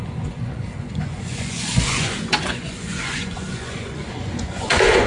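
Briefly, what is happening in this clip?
Handling noise and rustling of a nylon jacket hood close to a handheld camera, over a low steady hum.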